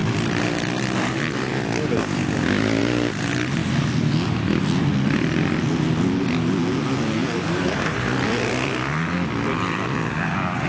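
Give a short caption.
Motocross motorcycles racing, their engines revving up and down as the riders work through the track.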